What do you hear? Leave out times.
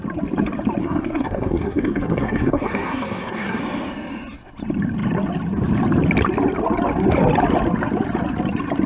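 Scuba diver breathing through a regulator underwater: the hiss of each inhale.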